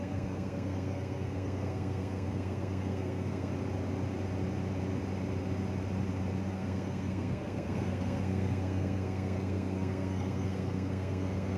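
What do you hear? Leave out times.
Steady drone of a small propeller airliner's engine heard from inside the cabin in flight: a deep, even hum with steady tones above it.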